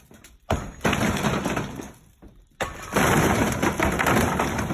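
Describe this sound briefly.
Heavy hammer blows knocking apart a brick chimney.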